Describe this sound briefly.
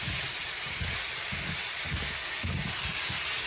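Ground meat, bell peppers and onions sizzling in a nonstick frying pan as a wooden spatula stirs them, a steady frying hiss with frequent soft knocks of the spatula against the pan.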